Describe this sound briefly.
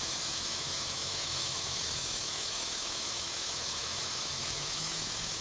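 An electric angle grinder and an electric drill running together, with a steel rod in the drill's chuck pressed against the grinder's spinning cutting disc: a steady, loud, high-pitched grinding hiss over the motors' whine.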